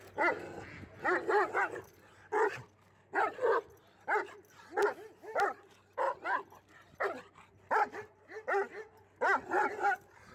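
A Kangal shepherd dog barking over and over, the barks often coming two or three in quick succession.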